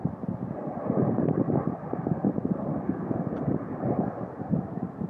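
Avro Vulcan's four turbojet engines heard at a distance: a rough, crackling jet rumble that swells about one and a half seconds in, then eases.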